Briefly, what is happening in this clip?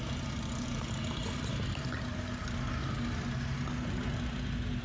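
Engine of a pickup truck fitted with a snowplow blade, running steadily as a low hum while it plows snow.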